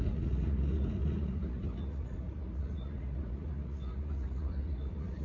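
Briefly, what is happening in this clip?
Volvo B12BLE bus heard from inside the passenger cabin: its rear-mounted diesel engine drones steadily, swelling in pitch a few times as the bus pulls away and eases off, over steady road and tyre noise.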